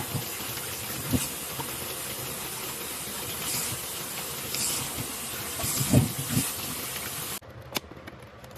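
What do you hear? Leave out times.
Plastic food packaging being handled, with crinkling and clicks, between stretches of a steady hiss.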